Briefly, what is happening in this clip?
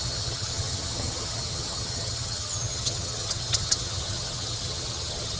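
Steady, high insect chorus from the surrounding forest, with a low steady rumble underneath.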